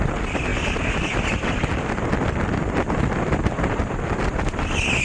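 Indoor go-kart running at speed, its engine and tyre noise heard from an onboard camera. A louder, high-pitched hiss builds about four and a half seconds in and is the loudest part.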